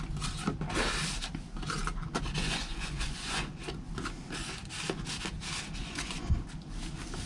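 Thick paper journaling cards and tags handled, slid in and out of paper pockets and shuffled, with the journal's pages turned: irregular rustling and light flicks of card. A soft low thump comes about two-thirds of the way through.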